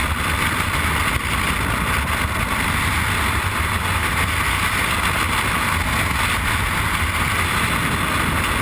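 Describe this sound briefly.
Steady loud rush of freefall wind blasting over a helmet-mounted camera's microphone during a skydive.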